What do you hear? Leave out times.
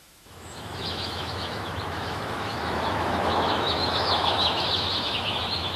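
Outdoor ambience: a steady wash of background noise with many birds chirping high and fast.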